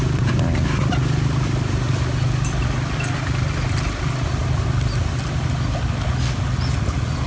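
Light clicks and taps of thin bamboo strips being split and handled by hand, over a steady low hum.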